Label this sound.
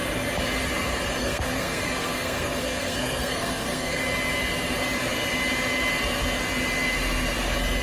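blower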